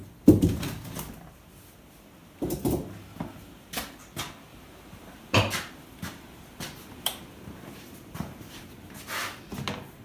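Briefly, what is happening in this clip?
Restored 1905 Orient Buckboard single-cylinder, air-cooled engine. Scattered clicks and knocks come first.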